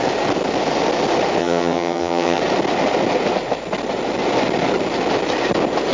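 A passenger train running along the track, heard from on board: a steady rumble of wheels on rail, with light clicking from the wheels in the second half.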